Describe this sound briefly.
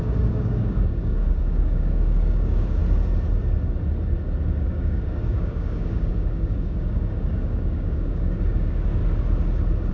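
Heavy truck cruising at highway speed, heard from inside the cab: a steady low engine drone over tyre and road noise.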